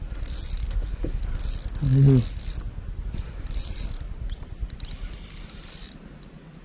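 Fishing reel whirring and clicking in short bursts every second or two while a hooked fish is being played on a bent rod, over a low rumble that fades near the end.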